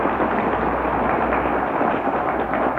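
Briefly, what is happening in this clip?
Audience applauding steadily, a dense clatter of many hands clapping at once.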